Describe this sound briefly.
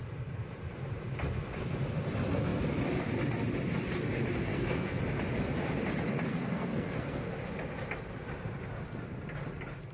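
D12E diesel locomotive hauling a D11H passing close by.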